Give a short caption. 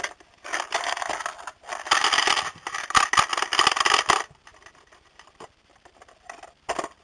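Itazura coin bank being handled and worked.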